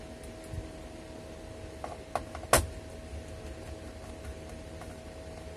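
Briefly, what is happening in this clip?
A few sharp clicks and taps of a small screwdriver and fingers on a laptop's plastic base panel.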